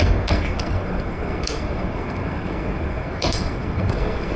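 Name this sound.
metal pick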